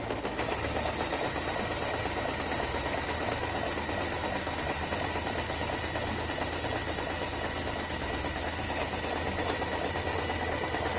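Janome TR1018 sewing machine running steadily while sewing a stretch straight stitch, with a steady high motor whine over the rapid needle strokes.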